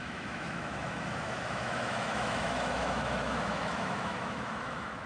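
A car driving past fast along a street: tyre and engine noise swelling as it approaches, loudest about three seconds in, then fading as it goes away.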